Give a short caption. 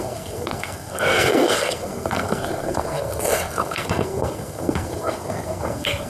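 Close-up mouth sounds of a person eating curried cauliflower by hand: biting, wet chewing and small lip smacks and clicks.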